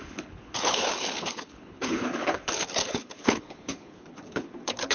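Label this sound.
snow shovel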